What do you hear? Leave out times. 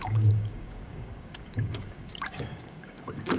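Outrigger canoe being paddled: the paddle splashing in and out of the water and water washing along the hull, with irregular dull low thumps.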